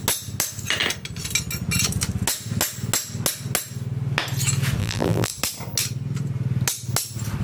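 Hand hammer striking a steel leaf-spring knife blank on a steel anvil post: a run of about fifteen sharp metallic strikes, irregularly spaced, two to three a second, that stop near the end. A steady low hum runs underneath.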